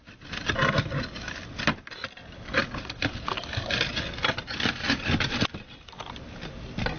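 Concrete roof tiles scraping and clacking against each other and against a metal bar as a cracked tile is worked loose and lifted by hand: irregular knocks, clinks and scrapes with a couple of short pauses.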